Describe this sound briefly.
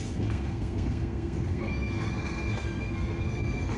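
Passenger train running slowly, heard from inside the coach.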